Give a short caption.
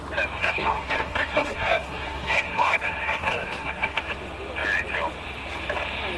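Indistinct talking from people at the scene, no words clear, with scattered clicks and knocks.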